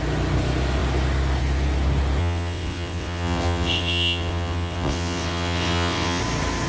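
CNG auto-rickshaw engine running, heard from inside the open-sided cabin, with a short, high-pitched horn toot about three and a half seconds in.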